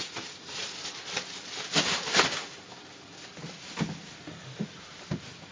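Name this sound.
trash bag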